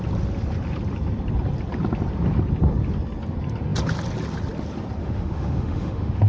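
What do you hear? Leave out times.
Small fishing boat underway: a steady rush of wind on the microphone and water along the hull, over a faint engine hum. A few sharp knocks.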